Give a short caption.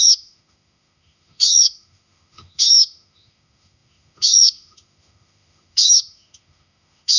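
Brown-throated sunbird calling.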